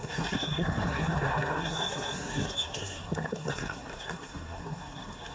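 Underwater ambience: a low rush of water with scattered short clicks and crackles.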